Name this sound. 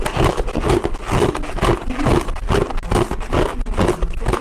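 ice chewing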